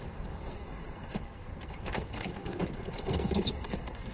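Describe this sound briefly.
Shamo chicks peeping in short, high chirps that come in quick little runs, with scattered soft taps and patter from chicks pecking and scratching on the grain-strewn floor.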